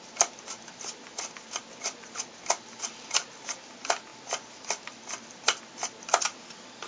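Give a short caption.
Sharp clicks and taps of hard plastic as a Swivel Sweeper head is worked apart by hand.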